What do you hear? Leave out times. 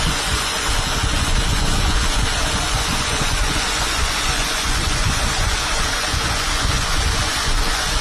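Waterfall of about 20 metres pouring onto rocks, a steady rush with a low, uneven rumble underneath.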